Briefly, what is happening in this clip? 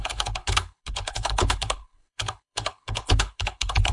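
Computer keyboard typing.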